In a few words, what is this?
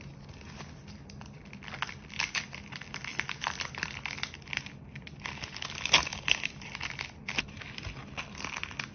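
plastic packaging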